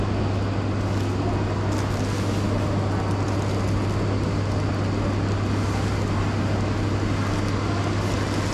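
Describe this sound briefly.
A steady low hum over a faint, even background noise, with no clear change throughout.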